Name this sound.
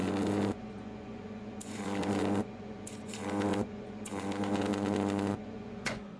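electric arc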